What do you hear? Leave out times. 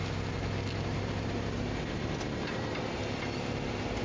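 A car running and rolling slowly.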